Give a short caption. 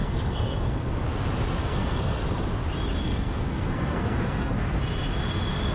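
Steady road and traffic noise from a car driving on city streets: an even rumble of tyres and engine, with a few faint tones above it.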